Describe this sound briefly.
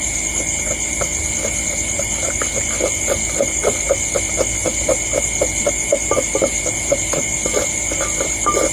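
Wooden pestle pounding in an earthenware mortar.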